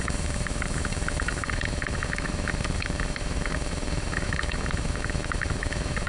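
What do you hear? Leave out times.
Raindrops ticking irregularly on the camera and nearby surfaces.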